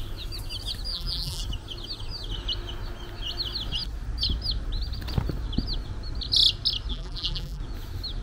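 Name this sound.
chick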